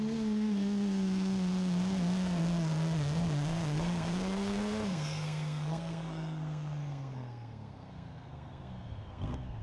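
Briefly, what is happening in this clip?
Turbocharged diesel engine of a first-generation Dodge Ram pulling truck under full load on a pull. The engine climbs in pitch.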